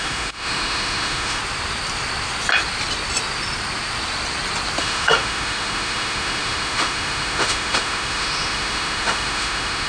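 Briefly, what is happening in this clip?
Scattered sharp knocks and taps from hand work on the build.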